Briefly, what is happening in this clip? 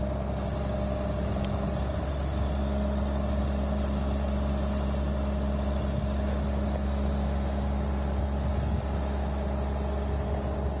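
Combine harvester's diesel engine running steadily at high speed with a high-pitched whine.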